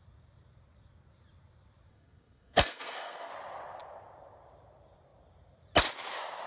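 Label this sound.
pistol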